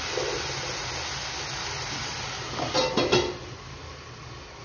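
Tomato-and-onion gravy base sizzling in a frying pan. About three seconds in, a stainless steel lid clatters briefly onto the pan, and the sizzle turns quieter under the lid.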